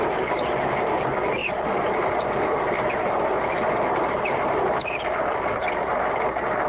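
Hand-cranked steel grain grinder milling dried corn at a fine setting: a steady, dense grating and crunching as the kernels are cranked through the burrs. It breaks off briefly near the end.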